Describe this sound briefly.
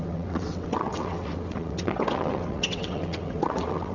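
Tennis ball struck back and forth in a baseline rally on a hard court.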